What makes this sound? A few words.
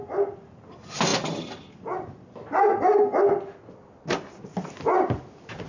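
dog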